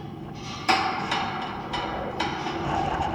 Lithuania, Utena, a fence
metallic fence...contact microphone recording